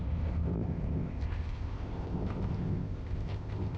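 Bass boat's outboard motor running steadily at low speed, a constant low hum, with wind buffeting the microphone.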